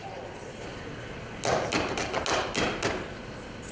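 A quick series of about seven knocks, as on a door, spread over a second and a half in a large hall.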